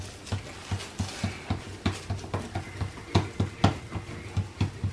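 Hands patting and flattening balls of corn masa dough into small tortillas: a quick, uneven run of soft slaps, about four a second, over a low hum.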